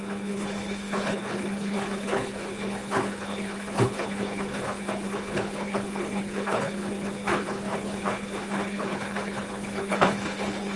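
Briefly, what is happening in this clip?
Bosch WAB28220 front-loading washing machine turning its drum during the wash.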